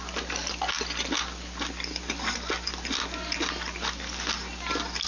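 A person chewing and biting food, with irregular small crunches and clicks, over a steady low hum.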